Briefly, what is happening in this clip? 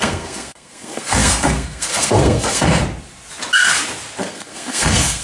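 Heavy thuds of bodies and feet landing on a padded mat as jujutsu throws are made, with quieter shuffling and cloth rustling between. The thuds come in clusters.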